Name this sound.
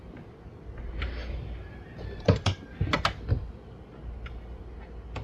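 plastic clicks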